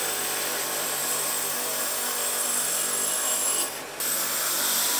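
Ryobi bench grinder with a wire wheel running, with rusty leaf-spring bush pins and shackle plates held against it to strip rust and old rubber: a steady motor hum under a loud hiss of wire on metal, broken off briefly about three and a half seconds in.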